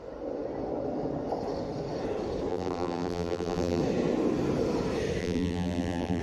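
Oslo Metro MX3000 train arriving at an open-air platform: the wheel and motor rumble swells quickly as it approaches and stays loud as the cars run past. A high whine comes in near the end.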